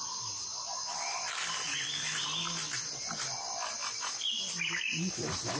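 Steady high-pitched drone of forest insects, with a few short chirps around the middle and a low human voice murmuring near the end.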